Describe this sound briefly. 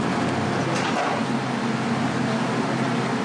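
Steady mechanical hum under a wash of street background noise, with a few light clicks.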